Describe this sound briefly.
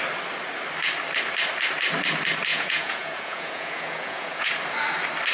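Scissors snipping through a paper towel in a series of crisp snips: a few scattered cuts.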